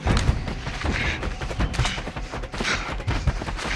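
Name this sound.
gunfire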